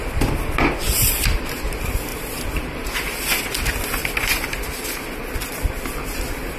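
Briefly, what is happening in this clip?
Handling noise: scattered light clicks and knocks and brief paper rustles as a clipboard of question sheets is moved about, over steady low room noise.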